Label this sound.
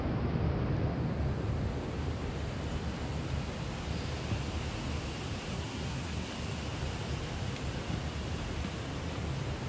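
river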